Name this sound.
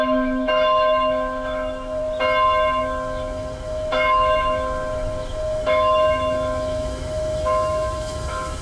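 church bell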